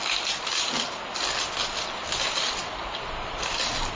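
Crisp papad (poppadom) crackling and snapping as it is crushed by hand onto rice, a quick cluster of sharp cracks in the first second and scattered crunches after.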